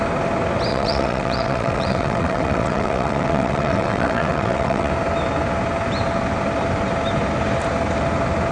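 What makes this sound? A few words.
engine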